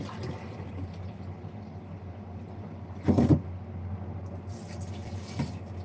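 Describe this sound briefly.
Water running into a kitchen sink over a steady low hum, with a few short knocks and clinks of kitchenware.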